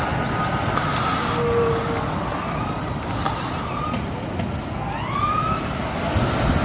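Emergency vehicle siren, a faint wail that glides up in pitch about five seconds in, over steady engine and road noise.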